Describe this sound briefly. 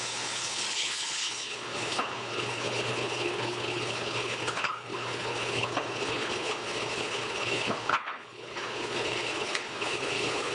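Table saw running and ripping a thick pine 2x8 board to width, the blade cutting through the wood over a steady motor hum.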